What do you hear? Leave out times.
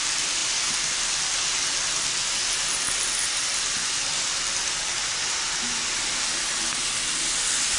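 Tomix N-scale 583 series model train running on its track, a steady hissing whir of the motor and wheels.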